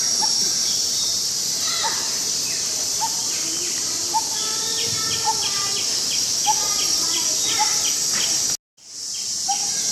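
Steady high-pitched drone of forest insects, with a short note repeating about once a second over it. The sound cuts out briefly twice near the end.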